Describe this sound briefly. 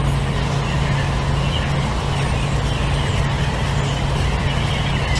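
A flock of American robins calling: scattered short, high chirps.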